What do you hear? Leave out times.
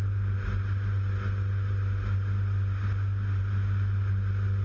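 Jabiru light aircraft's engine and propeller droning steadily in flight, with a rush of air over the microphone.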